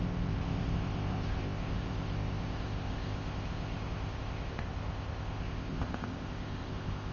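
Steady running noise of a commuter train, heard from inside the carriage: a constant low rumble with an even hiss above it.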